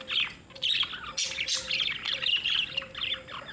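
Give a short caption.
Many small birds chirping and twittering in quick, overlapping short calls.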